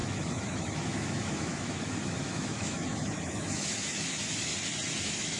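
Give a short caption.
Steady mechanical rush of a glass cutting line and its machinery running.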